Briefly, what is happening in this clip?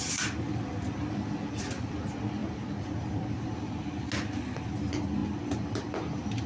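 Steady low hum of bakery machinery, with scattered sharp clicks and knocks of work over it.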